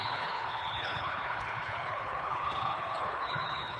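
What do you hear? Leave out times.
Echoing din of a multi-court volleyball tournament in a large hall: many overlapping voices, short high squeaks, and balls being hit and bouncing.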